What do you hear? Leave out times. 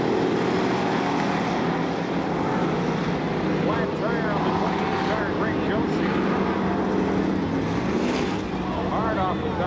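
A field of WISSOTA Street Stock race cars' V8 engines running together around a dirt oval as the pack takes the green and races, the engine notes rising and falling as the cars pass.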